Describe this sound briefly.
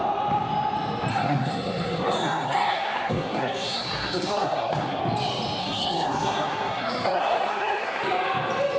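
Live game sound in a basketball gym: a basketball bouncing on the hardwood court amid indistinct voices of players and spectators, echoing in the large hall.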